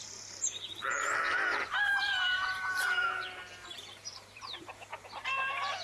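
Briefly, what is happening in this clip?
Farmyard ambience of chickens.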